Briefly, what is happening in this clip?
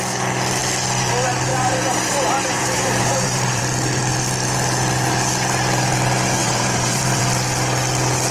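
Farm tractor engine pulling a weight-transfer sled under heavy load at a held-down crawl of about 3 mph, its note loud and steady for almost the whole pull.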